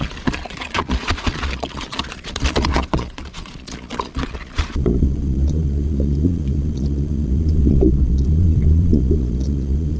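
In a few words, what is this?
splashing, wind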